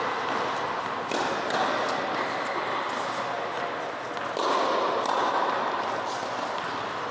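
Tennis balls struck by rackets and bouncing on an indoor court: sharp knocks every few seconds, the loudest about four seconds in, each ringing on in the hall's echo.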